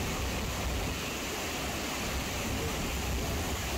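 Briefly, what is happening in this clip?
Loud, steady rush of wind and churning water on the deck of a Hornblower tour boat under way, with heavy wind rumble on the microphone.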